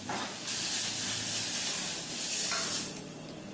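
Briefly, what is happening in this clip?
Eating sounds: fingers picking pieces of rare steak out of a ceramic bowl and wet chewing and biting into the meat.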